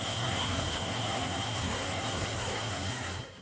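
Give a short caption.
A Singer electric sewing machine stitching.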